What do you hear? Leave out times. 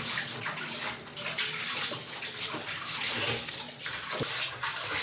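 Water running and splashing, with frequent irregular splashes and knocks, as in washing by hand.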